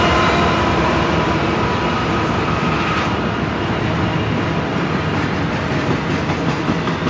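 A BNSF double-stack container freight train passing close by: the locomotives' steady, loud running with high whining tones fades over the first three seconds as they move away. It gives way to the rumble and rhythmic clatter of the stack cars' wheels on the rails.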